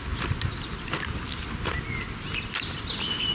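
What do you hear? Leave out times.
A hand hoe's metal blade chopping into loose garden soil, about six sharp, irregular strikes.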